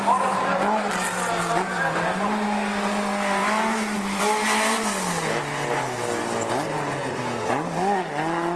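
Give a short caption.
Alpine rally car's engine revving hard and dropping back again and again as it accelerates and brakes between slalom gates.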